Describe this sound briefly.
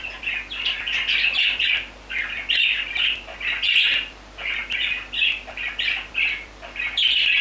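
Budgerigars chirping and chattering in quick runs of short, high calls.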